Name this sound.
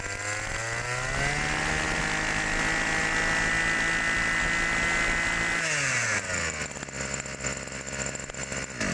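brush cutter engine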